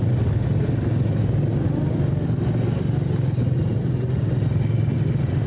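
Steady low rumble of riding through slow city street traffic: a motorcycle's engine and road noise with surrounding cars and motorcycles.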